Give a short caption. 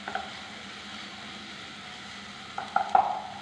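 Sliced onions, curry leaves and green chillies sizzling in oil in a nonstick pan while a plastic spatula stirs them, with a few knocks and scrapes of the spatula on the pan.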